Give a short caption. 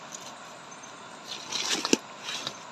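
Dry twigs and leaf litter rustling as hands push through undergrowth to pick wild mushrooms, in a few short irregular bursts.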